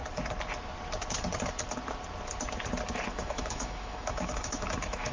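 Typing on a computer keyboard: quick, light key clicks in irregular runs with short pauses.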